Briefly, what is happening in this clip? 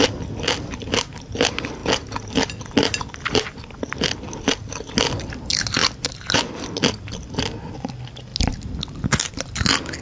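Close-miked chewing of whole deep-fried rice-field crabs: the crisp shells crack and crunch between the teeth in rapid, irregular crunches.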